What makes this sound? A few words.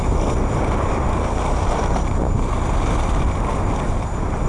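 wind noise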